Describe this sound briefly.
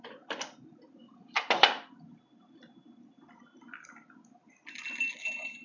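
Plastic hot-air popcorn maker being handled and tilted: a few knocks and clinks.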